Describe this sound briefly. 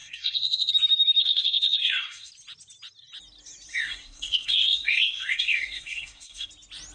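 Common iora (cipoh) singing in repeated phrases: a long, steady high whistle.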